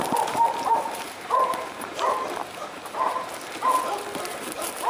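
A dog whining: a string of short, high-pitched cries, about one a second.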